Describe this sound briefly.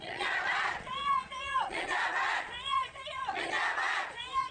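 A group of women shouting protest slogans in unison, fists raised.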